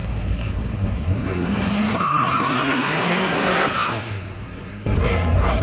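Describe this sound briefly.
Loud car engines revving and accelerating hard, pitch rising as they pull.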